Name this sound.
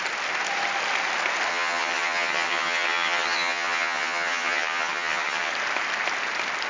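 applause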